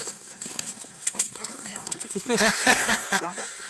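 Men's voices laughing and talking, loudest past the middle, with a few sharp knocks.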